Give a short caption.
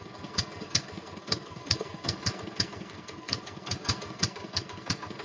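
Small single-cylinder diesel engine, just started and smoking, running slowly with separate, evenly spaced firing beats.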